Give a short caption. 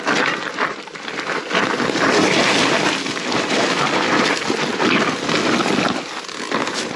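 Tyres of a Cube Stereo Hybrid 160 SL e-mountain bike rolling over loose gravel and stones: a continuous crunching with many small clicks and rattles from the bike, swelling and fading as the ground changes.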